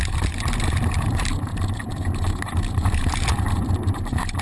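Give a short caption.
Mountain bike rolling fast down a dirt trail, heard through a bike-mounted action camera: a loud, steady low rumble of wind and knobby tyres on dirt, with frequent small knocks and rattles from the bumpy track.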